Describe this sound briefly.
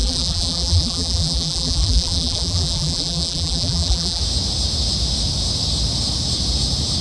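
Steady insect chorus, a continuous high buzz, over a low steady rumble, with a couple of faint clicks.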